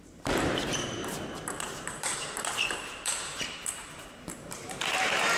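Table tennis rally: a sharp crack of the serve about half a second in, then the ball clicking off bats and table in quick back-and-forth for about four seconds. Applause starts when the point ends, about five seconds in.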